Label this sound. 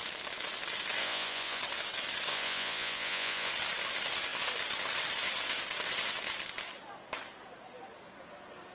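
firecracker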